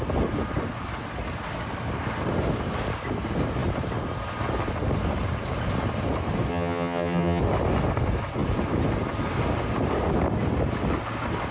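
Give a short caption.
Small crawler bulldozer's diesel engine running under load as it pushes gravel, with its steel tracks clanking and the gravel scraping and crunching.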